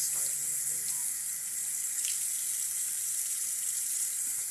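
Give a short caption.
Bathroom sink faucet running steadily into the basin while a face is washed under it.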